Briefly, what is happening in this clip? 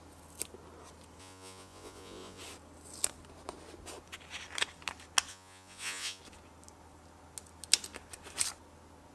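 Metal tweezers clicking and tapping as paper stickers are peeled off a sticker sheet and pressed down on a page, with short paper rustles and peeling sounds, in irregular clusters.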